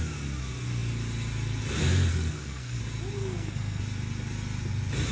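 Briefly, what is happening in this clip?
Small 144F four-stroke 4 hp (60cc) engine mounted on a kayak, running out of the water and revved up and down over and over as the throttle is worked.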